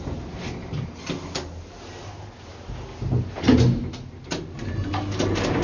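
Clicks and knocks of an elevator door being unlatched and swung open at the landing, with the loudest clunks about three and a half seconds in, over a faint steady low hum.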